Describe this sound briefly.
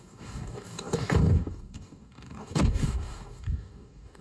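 Folding rear seat of a 2003 GMC Envoy being raised back upright.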